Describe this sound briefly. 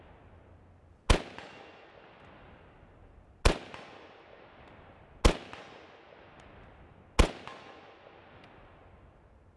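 Yugoslavian M59/66 SKS semi-automatic rifle firing 7.62×39 mm rounds.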